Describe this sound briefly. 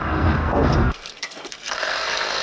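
A cordless power tool running and cutting through steel trailer frame.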